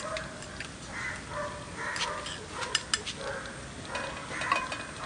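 Metal spoon stirring passion fruit juice in a drinking glass, clinking against the glass in scattered light taps, several of them close together about three seconds in.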